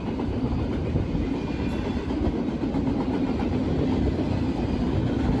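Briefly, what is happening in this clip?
Freight train cars rolling past on the rails: a steady, loud rumble of steel wheels on track that goes on without a break.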